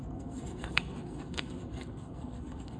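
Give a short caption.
Hands crushing and crumbling dyed gym chalk blocks and reformed chalk chunks into powder: a steady dry crunching and crackling, with a handful of sharper snaps as pieces break.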